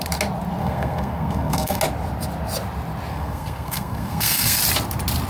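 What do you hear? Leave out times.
Handling noise from a battery charger's spring clamp and leads being worked onto a lawn mower battery terminal.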